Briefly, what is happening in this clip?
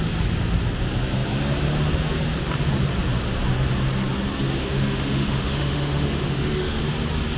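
Engine noise in city street ambience: a steady low engine hum.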